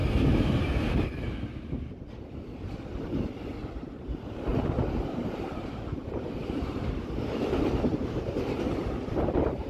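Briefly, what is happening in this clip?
A container freight train passing close by.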